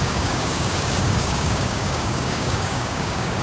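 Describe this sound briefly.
Strong wind blowing: a steady rushing hiss.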